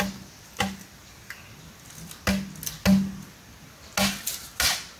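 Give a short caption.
Repeated sharp strikes of a hand tool on bamboo.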